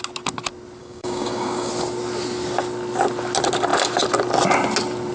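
Small plastic model parts being handled and fitted together by hand. There is a quick run of light clicks early on, then more clicking and rustling between about two and a half and four and a half seconds in, with the loudest click about three and a half seconds in.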